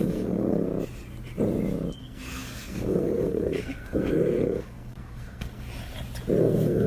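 Young bobcat rumbling low in its throat, in five bouts of half a second to two seconds, broken by short pauses.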